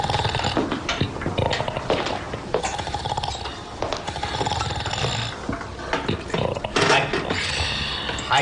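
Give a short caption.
A man snoring loudly in bed.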